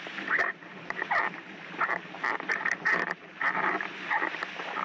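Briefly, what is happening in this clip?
Windsurf board sailing over choppy water.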